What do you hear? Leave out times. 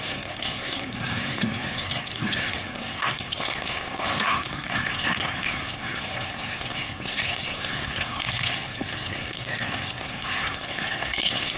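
Water poured in a thin stream over hands that rub and rinse cow dung and ash off eggs roasted in dung, splashing onto the ground, with a few louder spatters.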